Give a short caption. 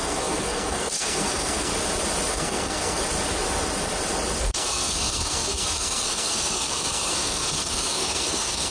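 Steady sizzle of bolani flatbread frying in hot oil.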